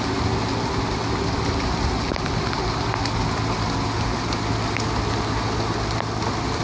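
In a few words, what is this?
rain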